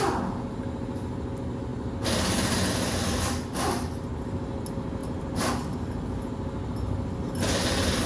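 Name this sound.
power tool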